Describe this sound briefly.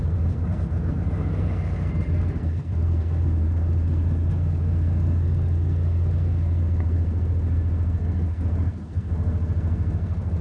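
Can-Am Commander 1000 XT's V-twin engine on a cold start.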